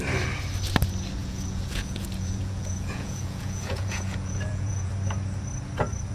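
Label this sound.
insect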